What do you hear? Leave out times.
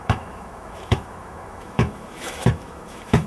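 Basketball dribbled on hard ground.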